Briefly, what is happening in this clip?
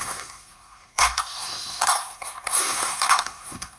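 Handling noise from a small plastic DJI Mini 4K drone as it is turned over and unfolded in the hands.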